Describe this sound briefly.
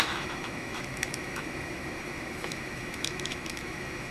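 Hard plastic Lego Bionicle pieces clicking and clattering on a wooden table as they are handled, set down and snapped together. The clicks and short rattles come at irregular intervals over a faint steady hum.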